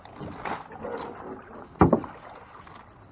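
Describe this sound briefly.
Irregular knocks and thumps against an aluminum jon boat's hull and gear while a landed bowfin and the landing net are handled in the boat.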